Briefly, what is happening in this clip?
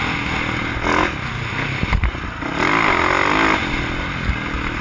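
Dirt bike engine revving up and down again and again while riding a rough dirt trail, heard close from a helmet camera. Sharp clattering knocks from the bike over bumps are mixed in.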